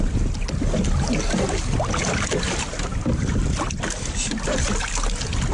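Strong wind buffeting the microphone, with water sloshing and splashing against the hull of a capsized sailing dinghy.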